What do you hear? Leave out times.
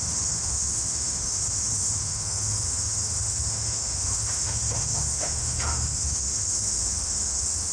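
Steady high-pitched insect chorus over a low background rumble.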